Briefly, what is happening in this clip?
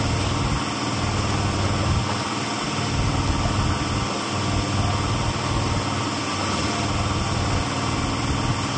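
A small engine running steadily, an even low hum with a constant hiss over it.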